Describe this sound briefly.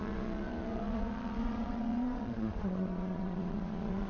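Toyota MR2 race car engine at racing revs, heard from inside the cockpit over road and wind noise.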